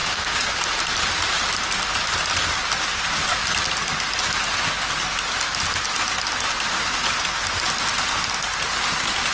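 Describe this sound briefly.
HO-scale model train rolling along KATO Unitrack.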